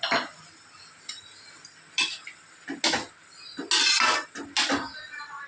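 Metal ladle clinking and scraping against a metal kadai while chickpea curry is stirred. About half a dozen separate clinks, with a longer scrape about three and a half seconds in.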